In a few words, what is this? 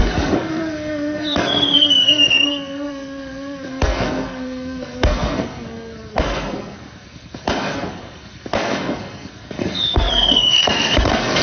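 fireworks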